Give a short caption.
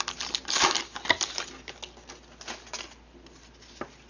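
Baseball card pack's wrapper being torn open and the cards pulled out and handled.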